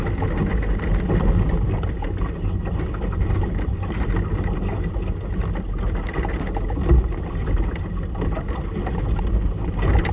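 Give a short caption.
Motorboat on choppy water: a steady low engine rumble mixed with wind buffeting and irregular water slaps against the hull.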